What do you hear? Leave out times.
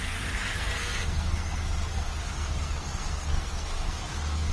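Chicken pieces sizzling in a frying pan over a steady low rumble.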